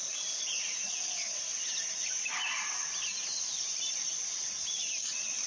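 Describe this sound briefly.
Outdoor nature ambience: a steady high-pitched insect drone.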